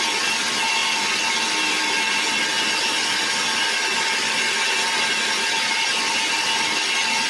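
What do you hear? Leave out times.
Small workshop machine tool running steadily while machining metal parts: an even motor whir with a constant whine that holds the same pitch throughout.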